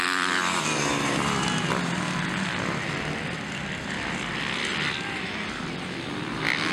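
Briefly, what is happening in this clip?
Motocross dirt bikes' engines revving up and down as they race around the track, the pitch rising and falling with each gear change and throttle.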